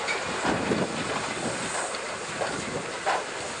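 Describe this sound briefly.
SNCF 241P 4-8-2 Mountain-type steam locomotive approaching and rolling past.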